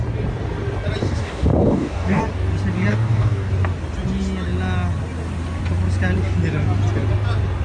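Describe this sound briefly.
A boat's engine running with a steady low hum as the boat moves through the water, while wind buffets the microphone in gusts.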